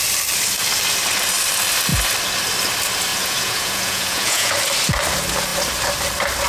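Broccoli florets frying in olive oil in an open pan, a steady sizzle, with a few sharp clicks near the end.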